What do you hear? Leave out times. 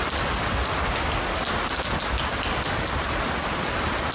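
Steady rain falling, with scattered sharp ticks of single drops striking nearby.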